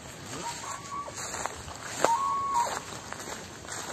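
A rooster crowing twice, each crow rising to a held note and then falling away. The second crow, about two seconds in, is the louder.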